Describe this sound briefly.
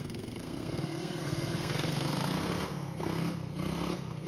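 ATV engines revving up and down under load as the quads spin their tyres through deep mud and water.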